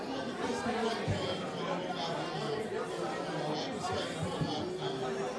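Several people talking over one another: a dense, steady chatter of voices with no single clear speaker.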